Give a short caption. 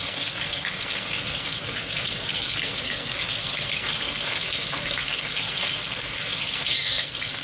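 Starch-coated pork rib pieces deep-frying in hot oil in a wok: a steady sizzle full of fine crackles.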